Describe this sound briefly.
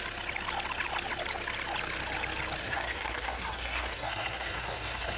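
A stream of water pouring from a pipe and splashing into a small pond.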